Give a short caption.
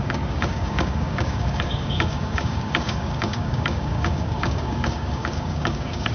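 Steady low rumble of street traffic with scattered clicks of utensils.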